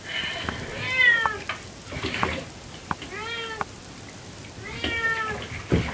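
Domestic cat meowing about four times in protest while being bathed, each meow drawn out and rising then falling in pitch.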